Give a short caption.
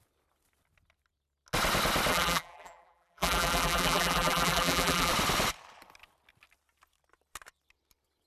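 AKM rifle in 7.62×39 with a Venom Tactical Antidote muzzle brake fired on full auto in two bursts.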